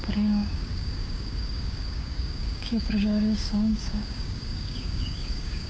meadow poems, Piramida, Slovenia - red
meadow, spoken words, grass ears, wind, crickets, traffic noise from afar